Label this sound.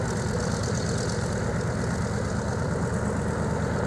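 aircraft engine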